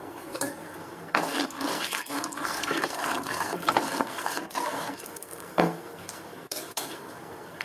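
Metal spatula scraping and clattering against a kadai while turning eggs frying in oil, for a few seconds from about one and a half seconds in, then a sharp knock and a few lighter clicks. A faint hiss of the hot oil runs underneath.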